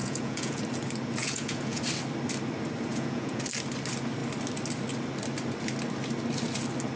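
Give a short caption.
Garlic bulb pulled apart by hand, its dry papery skins crinkling and rustling.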